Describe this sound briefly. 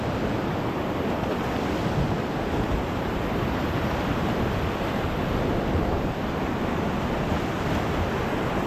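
Whitewater rapids rushing steadily around an open canoe running a river.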